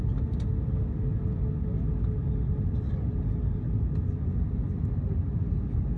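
Steady cabin noise inside an Airbus A321-131 on approach: a loud, even rumble of its IAE V2500 turbofan engines and airflow over the fuselage, with a faint steady hum.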